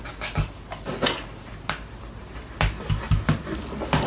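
Hands working flannel quilt fabric at the edge, giving soft scratching and rustling with scattered small clicks. Near the end come a few light knocks as a small craft iron is picked up and handled.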